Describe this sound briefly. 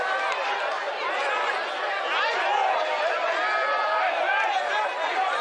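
Many voices shouting and calling over one another: rugby spectators and players reacting as play goes on.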